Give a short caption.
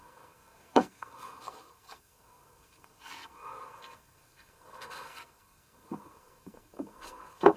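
Aluminium spirit level set down and shifted on a pine board, giving a few sharp wooden knocks.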